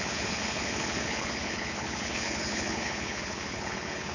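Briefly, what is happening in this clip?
Large vertical band sawmill running steadily as a timber slab is fed through the blade: a dense, unbroken machine drone, with a high hiss from the cut that drops out and returns several times.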